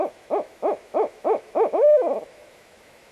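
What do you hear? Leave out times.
Barred owl hooting.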